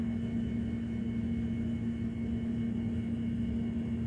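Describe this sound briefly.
Steady low machine hum on one held pitch, with a rumble beneath it.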